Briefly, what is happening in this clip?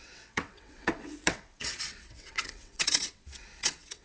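Handling of a T-Mobile G2X (LG Optimus 2X) smartphone, its battery and its plastic battery cover on a table.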